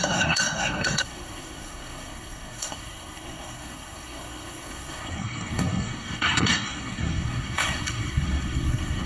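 A metal spoon stirring in a ceramic mug, clinking rapidly against its sides for about a second and a half. Then quieter kitchen noise with a short cluster of loud knocks about two-thirds of the way through and a single clink a second later.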